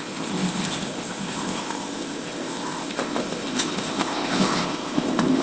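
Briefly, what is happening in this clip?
OO gauge model steam tank locomotive running along the track under DCC control: a steady whirr of its motor and wheels on the rails, with a few light clicks.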